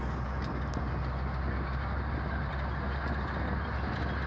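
Steady engine and road rumble inside a moving bus's cabin, deep and even throughout.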